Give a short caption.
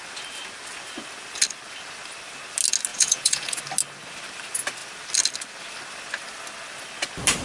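Scattered faint clicks and taps of makeup tools and containers being handled while powder is brushed onto the face.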